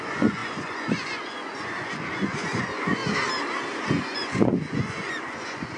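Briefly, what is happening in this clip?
Dense chorus of a nesting seabird colony: many birds calling at once, with harsh honking calls overlapping continuously.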